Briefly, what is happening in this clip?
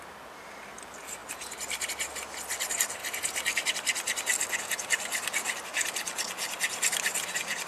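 A small brush scrubbing out the slide-pin bore of a brake caliper bracket.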